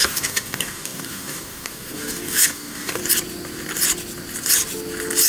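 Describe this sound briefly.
Pokémon trading cards being flicked one by one through the hands.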